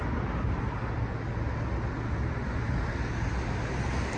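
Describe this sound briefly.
Road traffic: vehicles passing one after another, each swelling up and fading away, over a steady low rumble.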